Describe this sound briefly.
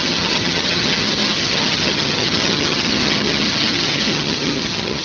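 Freight train cars rolling past close by.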